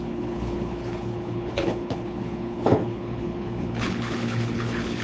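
A steady low hum with light rustling of plastic wrapping and cardboard, and a couple of soft knocks about one and a half and two and a half seconds in, as items are handled inside a cardboard shipping box.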